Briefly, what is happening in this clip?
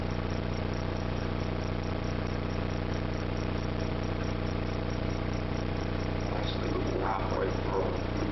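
Steady electrical hum from the church's sound system and room during silent prayer.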